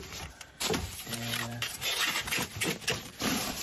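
Plastic bag and foam wrapping rustling and crinkling in irregular bursts as a boxed alloy wheel is unwrapped by hand.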